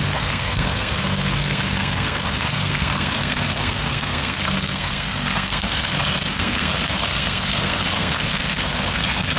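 Small fountain jet spraying up and falling back into a shallow pool, a steady splashing of water.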